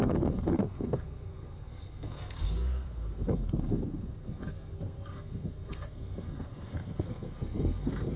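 Wheels rolling on asphalt make a steady low rumble, with wind buffeting the microphone hardest in the first second. A few faint high chirps come a couple of seconds in.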